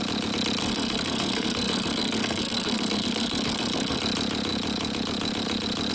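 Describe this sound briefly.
Rossi 81 two-stroke glow model engine, freshly rebuilt and fitted with a tuned pipe, on a test run: it holds a steady high-speed, high-pitched note with no change in speed.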